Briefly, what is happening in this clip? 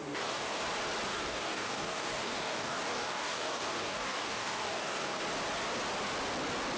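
Steady roar of F/A-18 Super Hornet jet engines on an aircraft carrier flight deck.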